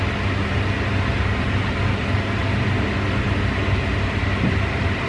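Steady low hum and rumble of background noise, unchanging throughout.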